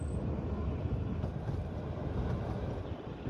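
Kalka–Shimla narrow-gauge toy train running along the track, a steady rumble of coach wheels on the rails, heard from the open door of a moving coach.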